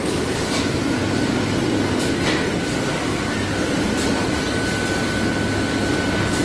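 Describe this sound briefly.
GHD Hartmann Automat PP 30 pillow packaging machine and its plastic mesh infeed conveyors running.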